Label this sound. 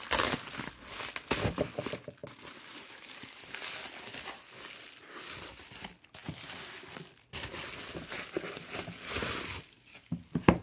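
bubble wrap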